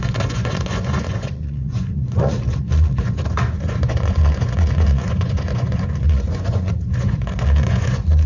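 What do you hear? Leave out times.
Hamster scratching and rustling as it paws and burrows into soft woven fabric. The scratching comes in irregular spells with brief pauses.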